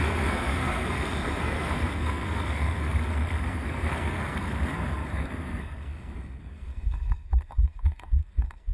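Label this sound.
wind noise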